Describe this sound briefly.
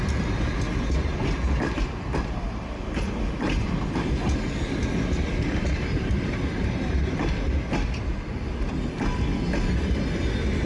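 Passenger coaches of a departing train rolling past close by.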